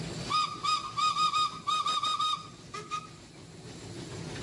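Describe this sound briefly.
Steam locomotive.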